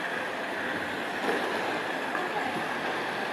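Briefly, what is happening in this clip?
Steady airport terminal hall ambience: an even rushing noise with a faint steady high tone and no distinct events.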